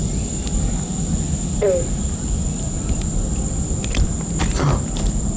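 Steady high-pitched trill of insects, with a few short clicks and rustles near the end.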